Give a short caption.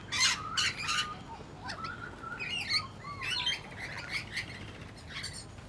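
Backyard birds, rainbow lorikeets and noisy miners among them, making many short chirps and squawks.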